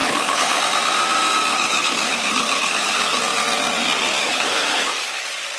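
Corded jigsaw cutting through the wall of a plastic bucket, the blade running steadily. It grows quieter in the last second or so as the cut finishes, with a couple of sharp clacks near the end.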